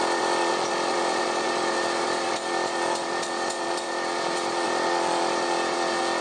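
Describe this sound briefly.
Electric wood lathe running steadily with a chisel held against the spinning wooden handle.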